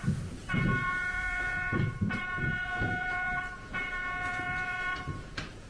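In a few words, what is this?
horn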